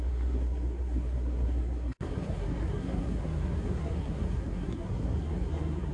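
Isuzu Panther diesel engine droning steadily at highway speed, with tyre and wind noise, heard from inside the cabin. The sound drops out for an instant about two seconds in, then resumes with a slightly different engine note.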